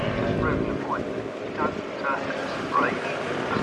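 Yamaha FZ750 race bike's inline-four engine running at idle, heavier and louder in the low end for about the first second.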